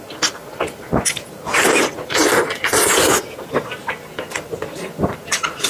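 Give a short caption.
Chewing and biting into fatty braised meat, an irregular run of smacks and clicks from the mouth.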